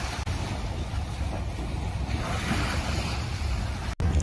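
Ocean surf washing on a beach, with wind noise on the microphone; the sound cuts out for an instant about four seconds in.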